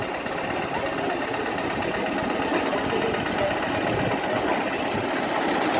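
An engine running steadily with a rapid mechanical rattle, growing a little louder near the end.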